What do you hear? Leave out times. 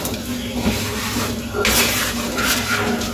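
Hands mixing and pressing maize flour dough with water in a steel plate, a soft irregular rubbing and squishing.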